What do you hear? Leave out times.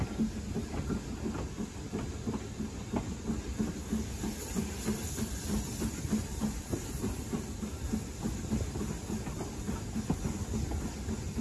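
A passenger train running along the line, heard from an open carriage window: a steady rumble of wheels on the rails with irregular clicks over the rail joints and a rushing hiss.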